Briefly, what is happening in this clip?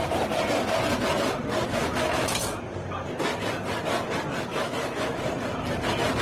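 Kitchen knife scraping raw fish flesh from the skin on a plastic cutting board, in quick repeated strokes with two short breaks.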